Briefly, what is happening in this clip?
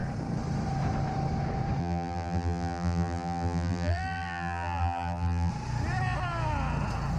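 Go-kart engine running at speed: a steady whine over a low rumble, heard from on board. About four brief squeals that rise and fall in pitch break in over it.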